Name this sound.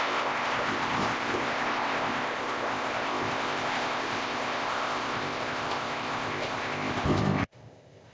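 rain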